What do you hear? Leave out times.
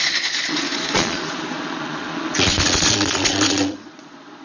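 An angle grinder with a cut-off disc stops cutting and spins down.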